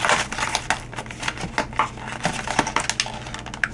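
Paperboard packaging box being opened by hand: a string of small clicks and rustles of the card flap, the sharpest about a third of a second in.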